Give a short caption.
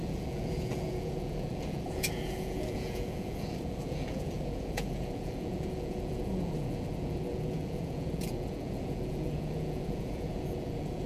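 Steady low rumble inside the cabin of an Airbus A321 taxiing on the ground, with a couple of steady hums over it and a few faint clicks.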